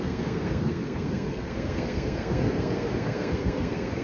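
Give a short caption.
Sea waves washing and splashing against shoreline rocks, a steady rush, with wind buffeting the microphone in a low, gusty rumble.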